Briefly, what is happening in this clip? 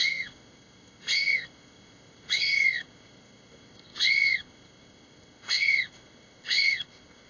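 A very young tabby kitten mewing over and over.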